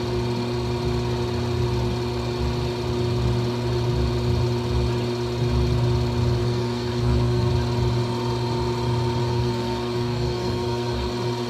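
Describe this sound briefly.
Electric potter's wheel running at a steady speed, its motor giving an even, multi-tone hum.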